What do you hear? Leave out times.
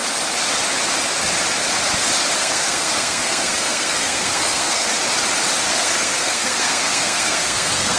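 Fast stream rushing over rocks in a whitewater rapid: a steady, loud rush of water.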